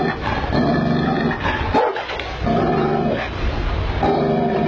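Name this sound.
dog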